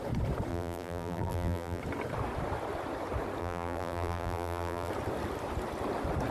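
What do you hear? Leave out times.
A shallow river running steadily.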